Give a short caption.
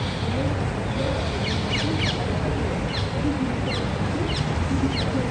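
Outdoor bird calls: many short, high chirps and calls scattered throughout, over a steady low rumble of background noise.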